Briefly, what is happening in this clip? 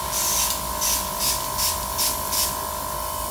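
Nail airbrush spraying in a run of short hissing bursts, over the steady whine of its small compressor.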